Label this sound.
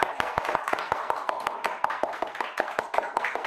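hand clapping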